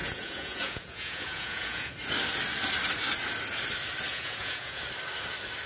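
Compressed air hissing in a steady stream from a long-nozzle air wand, with two brief breaks about a half and one and a half seconds in, cutting off sharply at the end.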